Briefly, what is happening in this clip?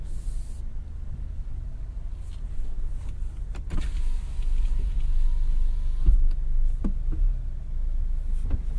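Heard from inside the cab: the 2024 GMC Canyon AT4X AEV's 2.7-litre turbo inline-four and drivetrain giving a low, steady rumble as the truck crawls over rocks, with a few sharp knocks.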